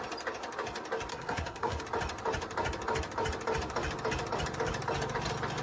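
Tractor engine running, with a regular knock about three times a second over a steady low hum.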